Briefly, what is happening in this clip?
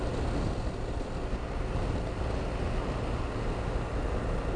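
BMW R1200RT boxer-twin motorcycle cruising steadily at highway speed, its engine note mixed with wind rush and road noise.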